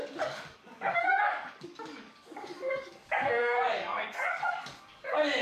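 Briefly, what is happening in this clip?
Bull terrier making a weird noise while tugging on a leash in play: a string of short, high-pitched calls that bend up and down in pitch.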